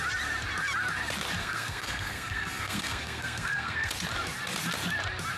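A large flock of snow geese calling constantly overhead, a dense chorus of overlapping honks. A few sharp cracks of shotgun fire are mixed in.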